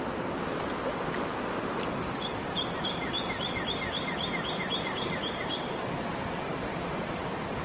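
Steady, faint rush of river water, with a bird calling a quick series of about a dozen short repeated notes, around four a second, for about three seconds in the middle.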